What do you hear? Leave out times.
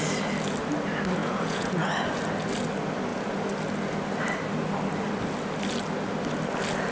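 Close-miked eating sounds: chewing, wet mouth and lip smacks, and fingers mixing rice and curry on a plate, as scattered short clicks and squishes over a steady low hum.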